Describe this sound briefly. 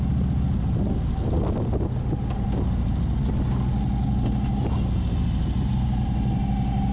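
Harley-Davidson V-twin motorcycle engine running as the bike cruises at low speed.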